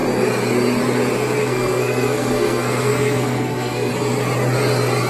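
Kirby G5 upright vacuum cleaner running while it is pushed across carpet: a steady motor hum with a low drone over an even rush of air.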